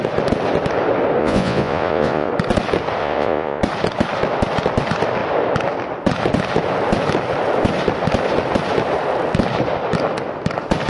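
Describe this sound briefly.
Weco Power Tec PRO 300.1 compound firework cake firing: tubes launching shots and cracking bursts in rapid, overlapping succession, with no pause.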